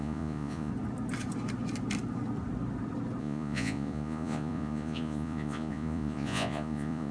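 A steel ladle stirring thin sambar in an aluminium pot: soft liquid squishing, with a few scattered light clicks of the ladle against the pot, over a steady low hum.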